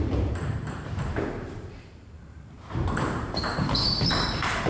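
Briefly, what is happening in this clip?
Table tennis rally.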